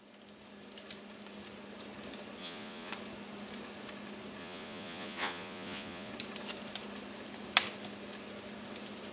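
Wood campfire crackling: irregular sharp snaps and pops over a soft hiss, the loudest pop about eight seconds in.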